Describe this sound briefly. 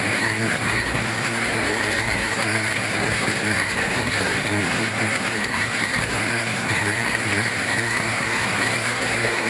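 Electric motors and propellers of a Y6 multirotor (six motors on three coaxial arms) running steadily in flight, a loud buzzing whine picked up by a camera hardmounted to the frame's landing gear.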